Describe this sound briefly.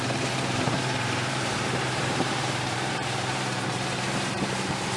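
A harbour tug's diesel engine running with a steady hum, over the rush of water along its hull and bow wave.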